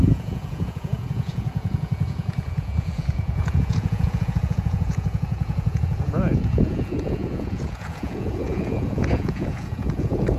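Hammerhead GTS 150 go-kart's 149cc air-cooled single-cylinder four-stroke engine idling with a steady, even low pulse.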